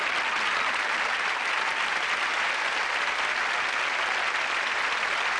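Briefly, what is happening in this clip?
Studio audience applauding steadily.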